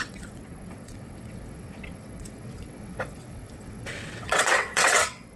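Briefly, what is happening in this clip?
Fork and knife clinking and scraping against a plate while cutting a steamed rice cake, in a few short clusters of clicks.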